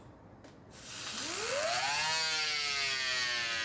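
A small 3D-printed Tesla turbine, its rotor a stack of thin resin discs, blown into by mouth. Air rushes through and the rotor spins up with a whine that rises steeply about a second in, then sags slowly in pitch while still spinning fast.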